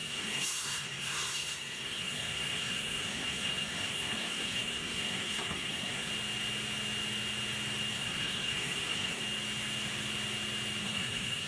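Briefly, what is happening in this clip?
Table saw running steadily with a constant hum and high whine, the blade cutting into a hardwood leg blank on several passes to cut tenon cheeks. Each pass adds a hissing rasp.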